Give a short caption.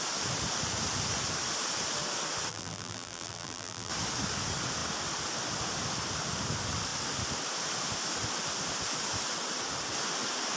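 Waterfall pouring into a pool.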